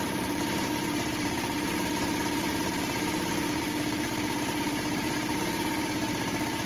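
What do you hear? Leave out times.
Small Chinese youth ATV engine starting.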